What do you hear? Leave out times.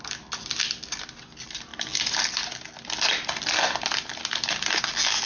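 A Pokémon card booster pack wrapper being torn open and crinkled.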